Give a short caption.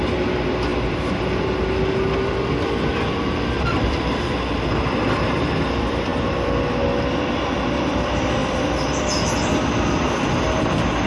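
Keio 9000 series electric train running, heard from inside the car: the whine of its Hitachi IGBT VVVF inverter drive holds steady over the rumble of wheels on track.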